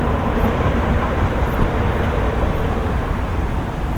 Küstrin, bridge traffic
traffic on bridge over river oder, border between germany and poland